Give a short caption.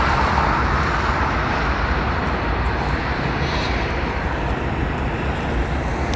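Canadian Pacific diesel locomotives rolling slowly past, their engines giving a steady low rumble.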